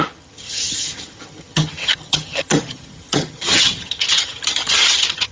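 Adhesive tape being pulled off a roll in short hissing tears and rubbed down by hand onto a smooth laminated board, with about half a dozen sharp knocks and taps of hands and tools on the workbench.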